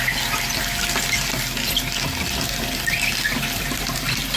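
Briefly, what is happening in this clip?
Electric meat grinder running with a steady motor hum while its auger crushes coloured eggs, the shells crackling and crunching through the plate.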